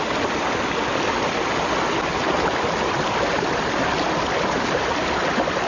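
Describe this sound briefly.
Shallow rocky stream rushing over boulders and small rapids, a steady, even rush of water.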